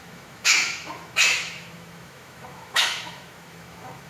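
Maltese puppy giving short, sharp barks: two in quick succession, then a third about a second and a half later, begging for food.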